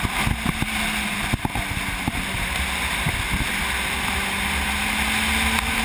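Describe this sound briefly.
Sport motorcycle engine under way, its pitch rising and falling again and again as the rider works the throttle and gears through bends, over a steady rush of wind on the microphone.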